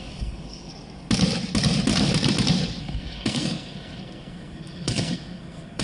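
Aerial firework shells bursting in a series of bangs: a first one about a second in, a quick run of them in the middle, then single bangs spaced about a second apart near the end.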